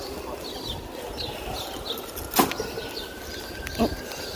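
Outdoor ambience with small birds chirping in short, high calls, and one sharp click about two and a half seconds in.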